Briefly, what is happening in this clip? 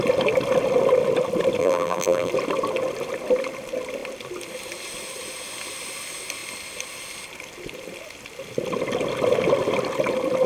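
Scuba diver breathing through a regulator underwater.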